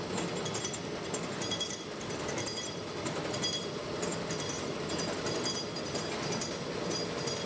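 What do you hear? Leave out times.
Horizontal milling machine running, its arbor-mounted cutter milling a metal workpiece under flowing coolant as the table is hand-fed: a loud, steady cutting noise.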